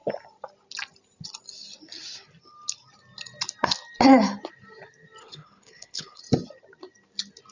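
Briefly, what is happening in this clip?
Close-up eating sounds: chewing, wet mouth clicks and smacks, and fingers picking through rice on banana leaves.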